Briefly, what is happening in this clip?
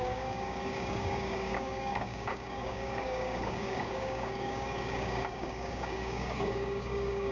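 New Holland 170S skid steer's diesel engine running steadily under load while it pushes and lifts snow, with a steady whine over the drone that shifts slightly in pitch.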